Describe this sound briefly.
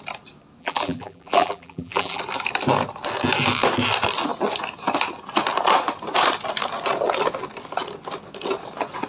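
Cardboard box being opened by hand: a ballpoint pen scraping and slitting the tape along its seams.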